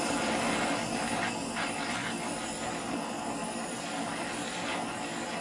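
Handheld gas torch burning with a steady hiss as its blue flame heats the steel blade of pruning shears. It starts suddenly a moment in and holds at an even level.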